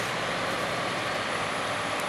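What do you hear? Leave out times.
New Holland T9.450 four-wheel-drive tractor and CR8090 combine harvester running while harvesting corn.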